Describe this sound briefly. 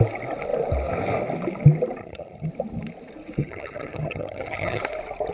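Muffled water noise picked up by a camera held underwater in shallow seawater: a steady gurgling rush.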